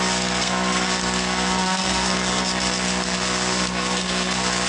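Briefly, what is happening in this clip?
Small gas engine of lawn-care equipment running steadily at high throttle.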